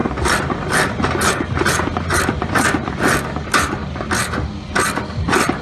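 Socket ratchet wrench with a 17 mm socket clicking as it tightens the nut on a grill's wheel axle, about two clicks a second.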